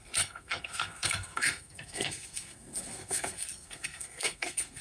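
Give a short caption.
Handling noises from an angle grinder and hand tools on a metal workbench: scattered clicks, knocks and clatter.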